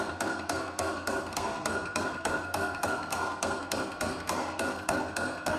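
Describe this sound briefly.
Hammer striking a hand punch on the steel blank of a wood rasp in a rapid, even rhythm of sharp metallic taps, with the steel ringing faintly between blows: hand-stitching, raising the rasp's teeth one blow at a time.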